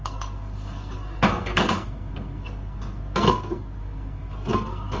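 Kitchen pots and utensils being handled: about five separate sharp clinks and knocks, the loudest about one, one and a half and three seconds in, some with a short metallic ring.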